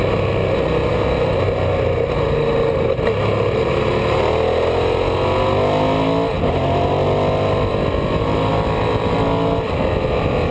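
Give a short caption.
Ducati L-twin motorcycle engine running at road speed, its pitch drifting up and down with the throttle, under a steady rush of wind noise.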